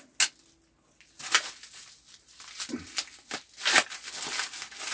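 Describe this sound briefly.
Clear plastic wrapping crinkling and tearing as it is pulled off golf iron heads, in uneven rustling bursts with a few sharp clicks.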